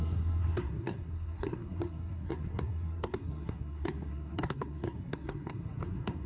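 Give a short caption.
Fireworks display.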